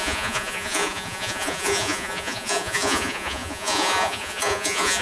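Metal spatula stirring thick, simmering carrot halwa in a metal pan, to mix in freshly added sugar. It scrapes along the pan and knocks against it several times over a steady sizzling hiss from the cooking mixture.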